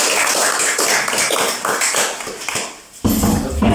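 Small audience applauding, the clapping thinning out and fading over the first two or three seconds, then a sudden low rumble near the end.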